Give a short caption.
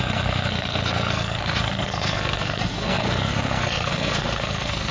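Tractor engine running steadily.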